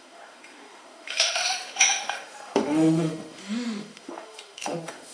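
A boy gasping and drawing sharp breaths, then groaning twice with a rising and falling pitch. It is the pained reaction to the icy menthol burn of ice water drunk with a mouthful of Halls candies.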